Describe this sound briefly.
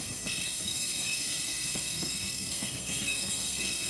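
Wheels of the Harina passenger train's carriages squealing against the rails as they pass: a shrill, very noisy screech of several steady high tones over the rumble of the wheels on the track.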